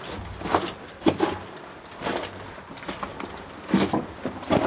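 Footsteps on the loose rock and grit of a mine tunnel floor, an uneven scuff or crunch every second or so, loudest about a second in and near the end.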